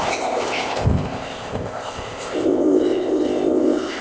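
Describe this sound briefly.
Amtrak passenger train with a GE P42DC diesel locomotive approaching and sounding its horn in about six blasts, mostly long with one short one, over a steady rumble.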